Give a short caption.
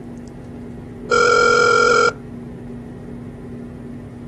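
Ringback tone of an outgoing phone call, played through the phone's speakerphone.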